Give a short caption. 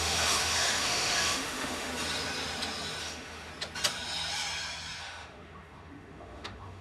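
Lathe chuck being tightened on a large cast-iron V-belt pulley.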